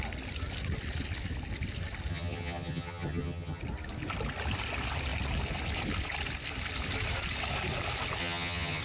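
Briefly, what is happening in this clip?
A crowded school of small fish thrashing at the surface of shallow water, making a continuous patter of small splashes and trickling water.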